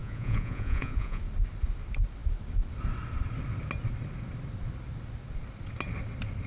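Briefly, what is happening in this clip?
Baitcasting reel being cranked and handled.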